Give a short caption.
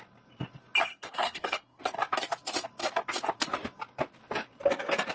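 Pots, pans and dishes being handled and put away: irregular clatters, clinks and knocks of metal and plastic cookware, over a faint steady hum.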